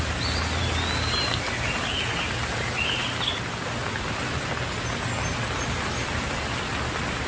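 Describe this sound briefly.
Steady rain falling.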